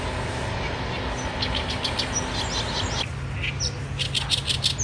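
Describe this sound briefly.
Small birds chirping.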